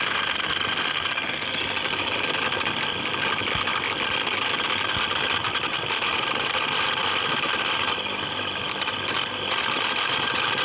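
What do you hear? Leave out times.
Homemade electric corn sheller running: a salvaged electric motor spins a shelling head while corn cobs are pressed against it, with a dense rattling clatter of kernels being stripped off. The clatter eases for a moment several times, as one cob is finished and the next is pressed on.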